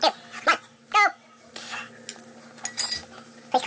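Three short vocal sounds from a person, about half a second apart, in the first second and a half, then more brief vocal sounds near the end, over a faint steady hum.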